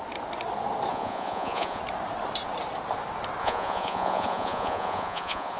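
Handheld camera being carried while walking: a steady rustling hiss with scattered, irregular light ticks and clicks.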